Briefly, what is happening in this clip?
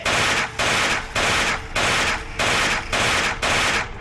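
A loud gunshot.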